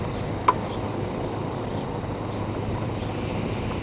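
Steady outdoor background noise with one short sharp click about two-thirds of a second in.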